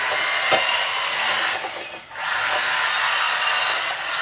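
Electric hydraulic pump of a 1:14 RC wheel loader running with a high whine and grinding whir as the boom lifts the bucket, with a sharp click just under a second in. It stops briefly about two seconds in, then starts up again with a rising whine.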